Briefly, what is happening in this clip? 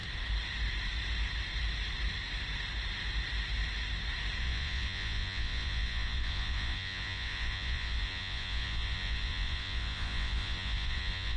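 Touring motorcycle riding at a steady speed: wind rushing over the on-board camera's microphone with the engine and road noise underneath, unchanging throughout.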